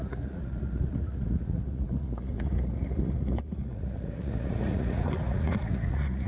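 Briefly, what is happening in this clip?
Airflow buffeting an action camera's microphone in paraglider flight, a steady loud rumble with gusty swells.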